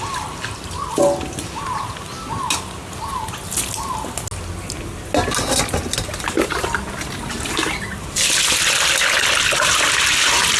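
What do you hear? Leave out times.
Soaked sticky rice being washed by hand in water in a steel bowl, with soft swishing and light clicks of grains against the metal.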